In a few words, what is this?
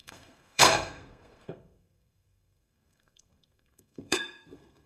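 cooking utensils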